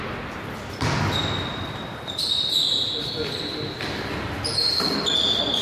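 A basketball game in a gym: a ball bouncing on the court, the first clear bounce about a second in, and from the middle on a run of short, high sneaker squeaks on the gym floor, with players' voices.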